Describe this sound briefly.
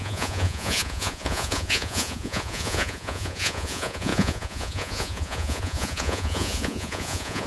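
Broom swishing across a concrete floor, sweeping up scattered light litter with irregular soft scrapes and small ticks.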